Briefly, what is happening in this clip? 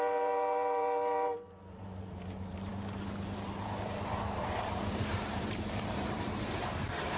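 Diesel locomotive's air horn sounding for a grade crossing.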